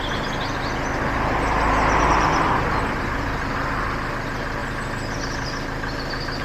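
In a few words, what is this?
road traffic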